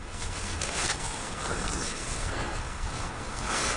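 Wind buffeting the microphone, an uneven low rumble with hiss, and a couple of brief rustles about a second in.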